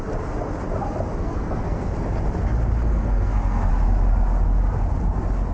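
City street traffic: a steady low rumble of passing vehicles that swells about two and a half to four and a half seconds in and eases toward the end.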